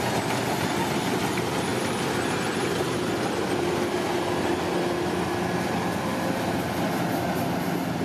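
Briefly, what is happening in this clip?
Kubota crawler combine harvester running and cutting rice: a steady engine drone mixed with the clatter of its machinery.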